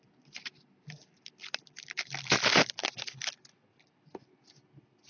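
Glossy trading cards being handled and slid over one another in the hands: scattered light scrapes and clicks, with a denser run of quick scraping strokes about two and a half seconds in.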